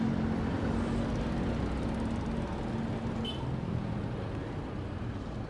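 Road traffic crossing in front of the microphone: a light truck's engine and motorcycles running past, with a steady low engine hum that fades out about halfway. Near the end comes a short, loud vehicle-horn beep.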